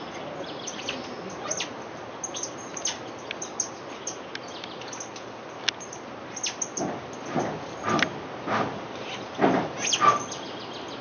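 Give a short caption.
Central American squirrel monkeys giving many short, very high-pitched peeping calls.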